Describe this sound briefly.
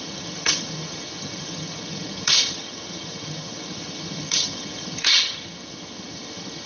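Campfire of burning logs crackling.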